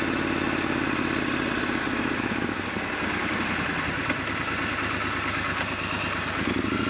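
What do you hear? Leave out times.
Triumph Scrambler 1200 XC's parallel-twin engine pulling away and accelerating.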